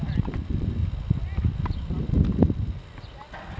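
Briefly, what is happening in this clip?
Tennis balls struck by rackets and bouncing on a hard court: a series of sharp pops and knocks.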